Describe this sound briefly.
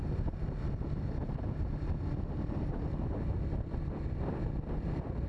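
Suzuki GS500E parallel-twin engine running while the bike is ridden, heard with wind noise rushing over the microphone.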